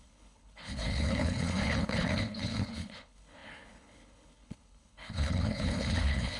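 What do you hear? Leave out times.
A man snoring.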